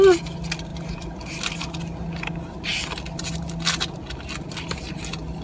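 Pokémon trading cards being flipped and slid through by hand: a run of light clicks and soft rustles over a low steady hum. A held, sung 'ta-da' ends just after the start.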